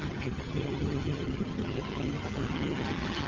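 Cars driving slowly past on a parking deck: a steady low engine and tyre rumble.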